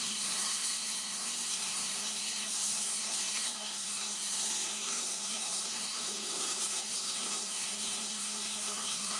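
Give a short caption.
Vertical band saw running with a steady hum and hiss, its blade cutting a curved outline out of a wooden board.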